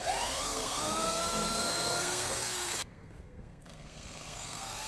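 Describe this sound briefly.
Electric hand drill boring screw holes through a wooden frame strip. Its motor whine rises and falls in pitch as the speed and load change.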